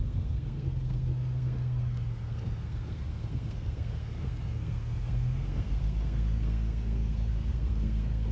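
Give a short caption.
Steady engine and road noise inside a Subaru's cabin, driving on wet pavement.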